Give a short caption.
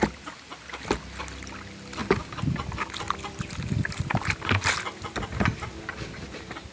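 Chickens clucking, with scattered short clicks and scuffs throughout.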